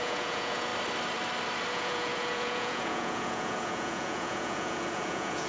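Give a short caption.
1969 Lucas 441B-72 horizontal boring mill running under power, its table traversing with a steady mechanical drive noise.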